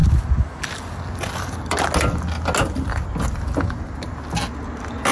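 Volkswagen T2 campervan cab door being opened: a sharp metallic latch click, the loudest sound, followed by a few lighter clicks and knocks, after a brief low rumble at the start.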